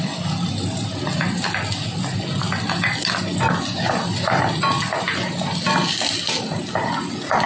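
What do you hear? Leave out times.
Wooden spatula stirring and scraping chopped garlic frying in oil in a frying pan, with irregular knocks and taps against the pan and a small glass bowl, some ringing briefly.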